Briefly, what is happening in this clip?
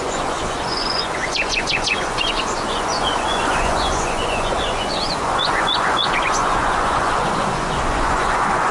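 Open-country ambience.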